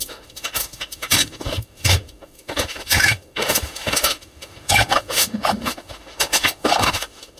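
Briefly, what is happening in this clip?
Crockery and glasses being loaded into a dishwasher's wire racks: irregular clinks, knocks and rattles of ceramic and glass set down against the rack.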